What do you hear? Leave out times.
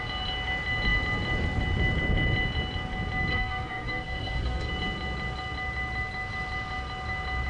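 Level-crossing warning bells ringing steadily throughout, a fast repeated ringing on several tones.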